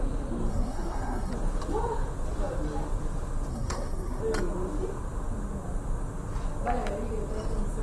waiting room, gare de l´est
gare de l´est, waiting room, warteraum